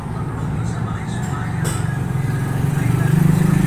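Low, steady engine drone that grows louder toward the end, with a single sharp click about two seconds in.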